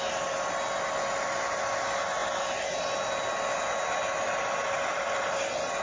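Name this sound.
hair dryer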